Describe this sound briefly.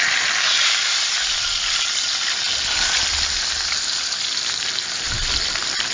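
Whole fish pan-frying in shallow hot oil in a skillet: a steady, loud sizzle with fine crackling spatter.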